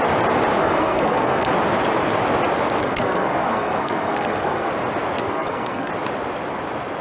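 Campfire crackling: scattered sharp pops and ticks over a steady rushing hiss that slowly grows fainter.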